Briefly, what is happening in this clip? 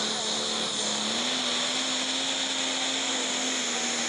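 Turbocharged diesel engines of Super Pro class pulling tractors.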